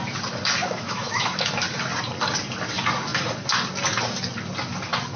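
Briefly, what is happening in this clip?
A litter of four-week-old golden retriever puppies eating together from a shared metal pan: a busy, irregular stream of wet lapping and smacking with clicks of teeth and food against the metal.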